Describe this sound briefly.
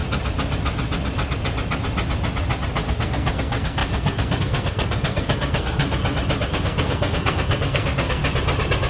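Steam traction engines driving along the road.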